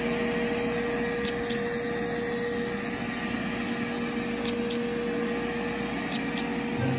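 A steady motor-like hum with a single held tone, and a few faint sharp snips in pairs from scissors trimming a dog's fur.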